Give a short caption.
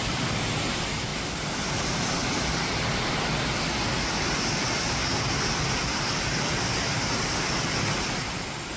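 Waterfall plunging into a rocky pool: a steady rush of falling water.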